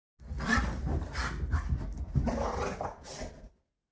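Dogs growling in a series of rough bursts, typical of dogs play-fighting.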